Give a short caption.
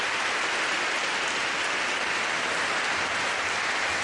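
Large crowd applauding steadily in a big church hall, a dense, continuous clapping that holds at the same level throughout.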